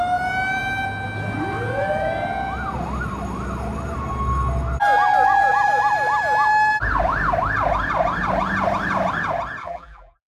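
Fire engine sirens: one winds up to a steady wailing note while a second rises beneath it, then they turn to a fast up-and-down yelp. The sound jumps abruptly twice, first to a loud steady high note over the yelp, then to a quicker yelp alone, before fading out near the end.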